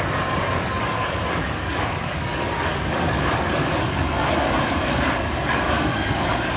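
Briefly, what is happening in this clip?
Boeing 777-300ER's twin GE90-115B turbofans at climb thrust just after takeoff: a loud, steady jet roar with a faint whine running through it.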